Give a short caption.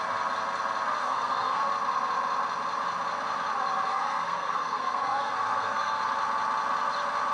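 1/14-scale RC hydraulic excavator and tipper truck at work: steady simulated diesel engine sound from their sound modules, mixed with the whine of the excavator's electric hydraulic pump.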